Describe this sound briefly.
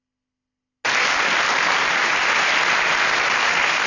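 Silence.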